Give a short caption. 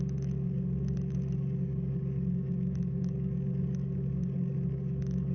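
Light aircraft's engine drone heard inside the cabin, a steady hum with a constant low pitch.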